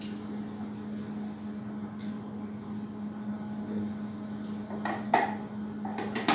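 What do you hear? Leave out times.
Scattered clicks and knocks from handling a benchtop microcentrifuge as tubes of lysate are loaded into it and the lid is closed.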